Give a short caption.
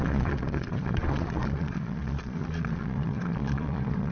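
Mountain bike ridden along a dirt trail: a steady rushing rumble of wind and tyre noise on the bike-mounted camera's microphone, broken by frequent clicks and rattles as the bike goes over bumps.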